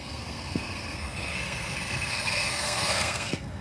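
Toy RC car's small electric motor whirring and its tyres rolling on concrete as it drives closer, growing louder, then stopping suddenly about three and a half seconds in.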